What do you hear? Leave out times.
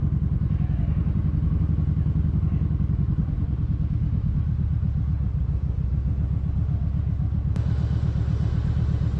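A Kawasaki Vulcan 1700 Vaquero's V-twin engine running in slow stop-and-go riding.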